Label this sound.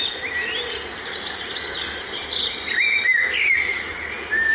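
birds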